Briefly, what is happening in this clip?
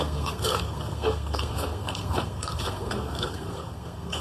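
A person chewing a mouthful of soggy homemade Italian beef sandwich close to the microphone, with irregular small clicks and bites.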